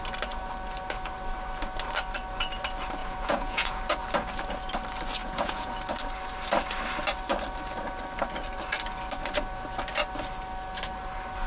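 Irregular light clicks and clatter of a bicycle wheel, tyre and tyre levers being handled as the tyre, inner tube and rim tape come off, over a faint steady hum.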